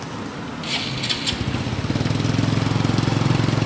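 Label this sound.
motor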